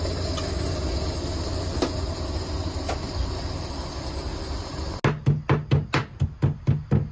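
A steady low rumble, then, about five seconds in, a knife chopping food on a cutting board in quick, even strokes, roughly four a second.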